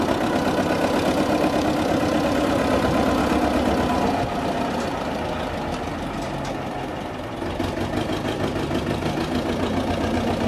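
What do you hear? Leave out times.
MAN B18A vintage tractor's diesel engine running as it drives and works the front loader, its note rising and falling a little.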